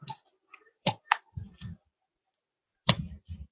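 Irregular sharp clicks, with a few dull low knocks among them; the loudest click comes about three seconds in.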